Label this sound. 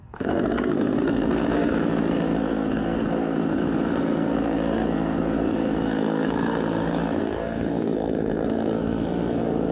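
chainsaw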